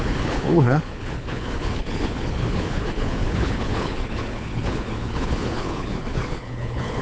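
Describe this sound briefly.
Yamaha XJ6's 600 cc inline-four engine humming at steady cruising revs while the motorcycle is ridden, under a steady rush of wind and road noise on the onboard microphone.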